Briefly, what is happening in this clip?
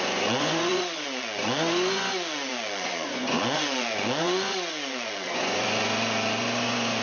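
Husqvarna 576XP two-stroke chainsaw running after a repair. It is revved in several quick blips that rise and fall, settles back.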